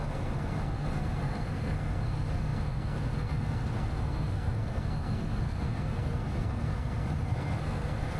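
Light propeller aircraft's engine and propeller droning at a constant speed, loud and unchanging, with faint steady high-pitched tones above the drone.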